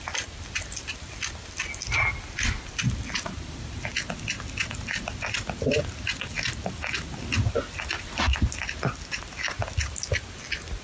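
Cat chewing on a length of blue yarn: faint, irregular clicks of its teeth, often several a second.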